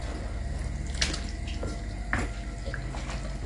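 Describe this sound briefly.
Metal spoon and wooden spatula stirring wet, juicy ceviche in a glass bowl, with three light clinks of utensil against the bowl.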